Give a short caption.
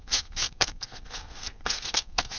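A deck of oracle cards being shuffled by hand.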